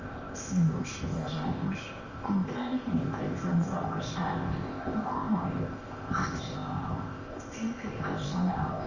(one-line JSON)
{"title": "Coimbra-B, Coimbra, Portugal - Coimbra B train station", "date": "2019-08-07 19:13:00", "description": "trains, kids singing and playing games on the platform, train announcements, people talking", "latitude": "40.22", "longitude": "-8.44", "timezone": "GMT+1"}